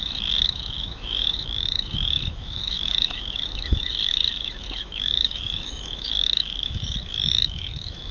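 A chorus of small frogs: many short, high calls overlapping and repeating several times a second, with no break.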